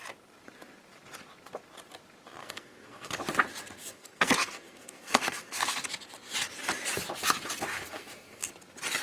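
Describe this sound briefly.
Pages of a thick bound book being leafed through by hand: paper rustling and swishing in a string of short bursts.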